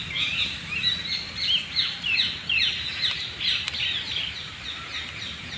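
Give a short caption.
Birds chirping and calling.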